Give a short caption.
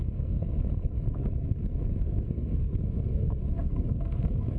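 Loud, steady wind noise from the rushing airflow on the microphone of a camera mounted on a hang glider's wing in flight, an even low rush with no engine and no break.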